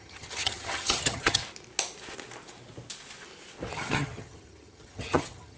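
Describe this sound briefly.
Metal nail-stamping plates being handled and slid back into their plastic holders: a run of small clicks, taps and crinkling rustles.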